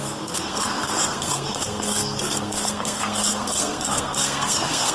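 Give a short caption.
A toothbrush scrubbing a hand coffee grinder's steel axle in quick short strokes.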